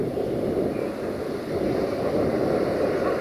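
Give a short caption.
Low, steady rumble of Siemens Desiro diesel multiple units running in a railway station, one of them rolling slowly in.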